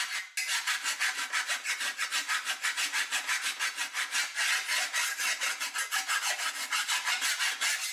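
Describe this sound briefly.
Hand file rasping on a rusty steel car control arm, scraping off surface rust.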